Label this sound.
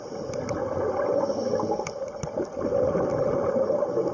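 scuba bubbles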